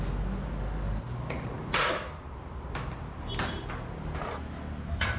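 Sharp metal clinks and knocks, about seven spread over a few seconds with the loudest clatter about one and a half seconds in, a couple ringing briefly: a wrench working the oil drain bolt under a Yamaha NMAX scooter's engine for an oil change. A steady low hum runs underneath.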